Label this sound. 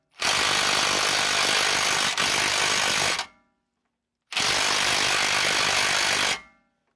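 impact wrench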